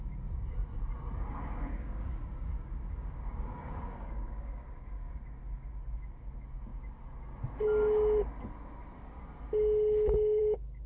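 Low rumble of a car cabin with the car standing still, then two loud, steady telephone line tones heard from a phone: the first short, the second about a second long and cut off suddenly, as an outgoing call is put through.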